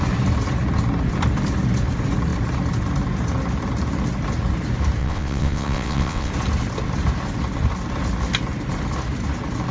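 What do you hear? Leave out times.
Airbus A350 heard from the cabin during landing: a steady low rumble of the Rolls-Royce Trent XWB engines and airflow on final approach.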